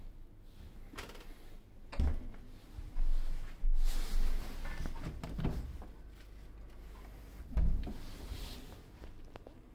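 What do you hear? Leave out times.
Handling noise from a handheld phone camera being carried around: scattered knocks and thumps.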